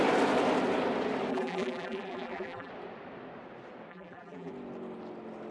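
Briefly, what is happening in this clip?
A pack of NASCAR Truck Series V8 race trucks passing at full speed.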